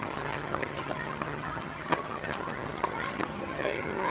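Tennis ball being hit during a doubles rally on an outdoor hard court: a sharp pop about halfway through, and another about a second later.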